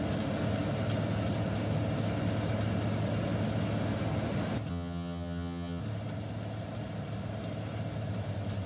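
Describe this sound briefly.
Claas Lexion 450 combine harvester running steadily while harvesting wheat: a deep, continuous engine drone with a steady low hum.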